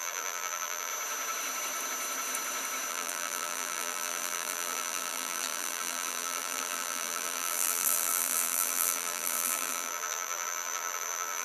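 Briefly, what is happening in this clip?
Metal lathe running with its chuck spinning, a trepanning tool cutting into the face of a turning acetal disc. It gives a steady machine whine.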